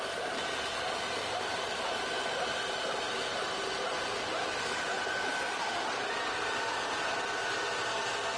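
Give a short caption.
LL-A320 robot vacuum cleaner running, a steady whir of its motor and brushes with a thin steady whine over it.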